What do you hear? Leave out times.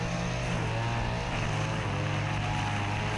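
Stihl two-stroke trimmer running at high revs, its engine pitch rising and dipping as it cuts along the fence line.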